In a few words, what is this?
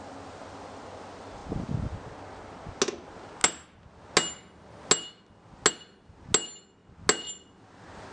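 hammer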